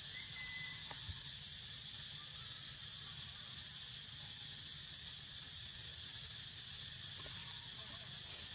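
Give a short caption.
A chorus of cicadas giving a loud, steady, high-pitched drone that does not let up, with a low hum underneath.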